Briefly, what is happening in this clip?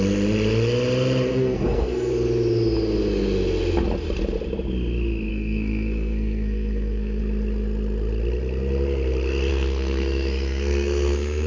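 2017+ Acura NSX's twin-turbo V6 running through a PRIDE valved exhaust with catted downpipes, pulling away.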